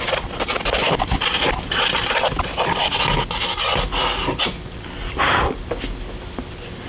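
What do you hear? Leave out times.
A paintbrush scrubbing on soft pastel chalk sticks and brushing the pastel powder onto a paper model roof.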